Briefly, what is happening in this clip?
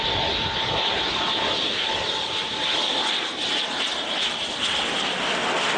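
AIDC F-CK-1 Ching-kuo (IDF) fighter's twin turbofans whining and rushing as it flies low overhead on landing approach with its gear down.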